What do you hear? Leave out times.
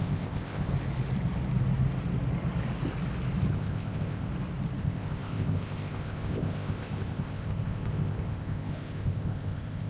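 Motorboat under way: a steady engine drone with rushing water and wind buffeting the microphone.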